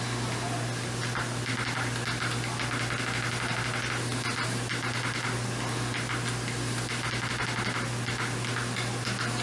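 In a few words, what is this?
remote control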